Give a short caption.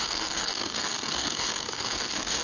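Robotic pulsed gas metal arc (pulsed MIG) welding arc burning continuously: a steady, dense, high-pitched crackling hiss.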